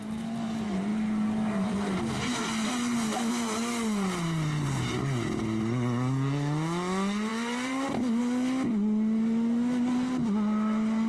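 Skoda Fabia Super 2000 rally car's two-litre four-cylinder engine at high revs. Its pitch falls as the car slows for a tight bend about four and a half seconds in, then climbs again as it accelerates away. Quick gear changes break the note about eight and eight and a half seconds in, and once more near eleven.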